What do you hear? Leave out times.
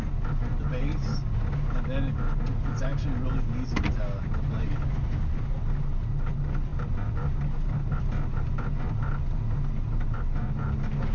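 The engine of a snow-plowing machine running steadily under load, a continuous low drone.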